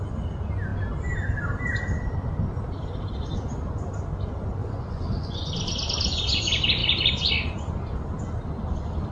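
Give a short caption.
Birds calling over a steady low background rumble.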